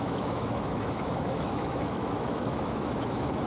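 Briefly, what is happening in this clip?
Steady outdoor rush of distant road traffic, an even hiss and rumble with no siren sound.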